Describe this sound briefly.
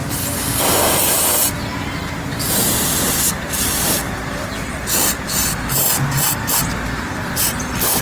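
Aerosol spray can hissing in bursts.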